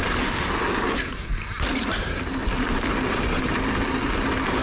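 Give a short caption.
Mountain bike riding down a dirt trail: a steady rush of tyre and wind noise with sharp knocks and rattles from the bike over bumps.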